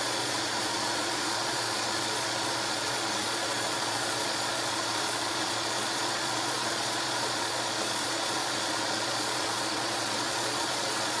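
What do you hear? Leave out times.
A film projector running: a steady motor-and-fan whir with a constant low hum, unchanging.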